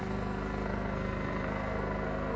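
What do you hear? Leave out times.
Beko front-loading washing machine on its 1600 rpm spin, making a loud steady racket that the owner puts down to a loose concrete counterweight.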